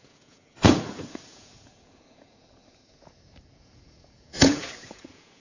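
Two sharp reports from 5-inch fireworks canister shells, about four seconds apart. Each is followed by a brief fading tail.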